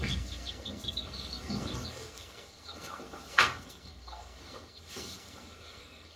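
Chickens peeping and clucking: strings of short, high peeps that each drop slightly in pitch, with one sharp click a little past halfway.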